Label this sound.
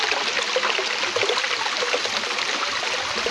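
stream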